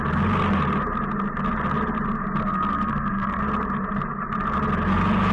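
Motorcycle engine running steadily at low revs, close to the microphone.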